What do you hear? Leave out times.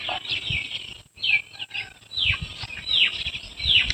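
Birds calling in the background: a run of quick chirps, several of them sliding sharply downward in pitch, with faint low knocks in between.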